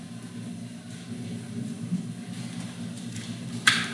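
Steady low hum of room background, with one brief sharp sound near the end.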